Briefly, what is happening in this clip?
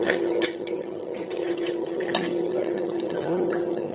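Fork and knife cutting through a crisp, deep-fried chebureki on a ceramic plate.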